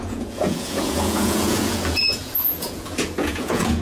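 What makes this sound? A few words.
elevator doors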